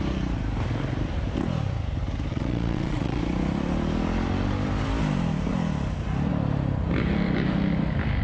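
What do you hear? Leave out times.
Dirt bike engines running and revving, their pitch rising and falling again and again.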